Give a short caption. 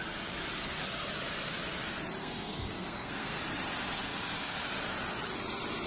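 Water under pressure spraying out of a burst hydro supply pipe beside a Pelton turbine.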